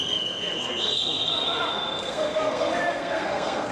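Referee's whistle blown to stop the wrestling: a shrill steady tone lasting about two seconds, with a second, higher tone joining about a second in, over voices shouting in a gym.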